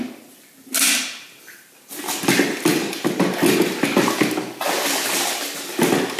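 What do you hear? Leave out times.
Water sloshing and splashing in irregular strokes, with a few knocks: a sponge being rinsed in a bucket of clean water.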